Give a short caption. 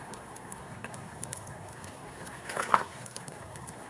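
Log bonfire burning: a steady rush of flame with scattered sharp crackles and pops.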